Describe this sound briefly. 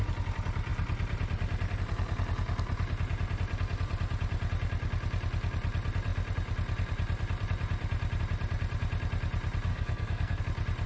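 Motorcycle engine running.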